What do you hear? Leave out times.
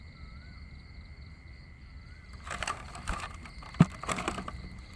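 Handling noise.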